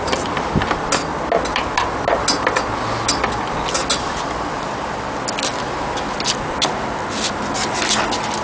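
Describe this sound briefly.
Scattered, irregular clicks and light knocks from handling the sewing machine and its power cord.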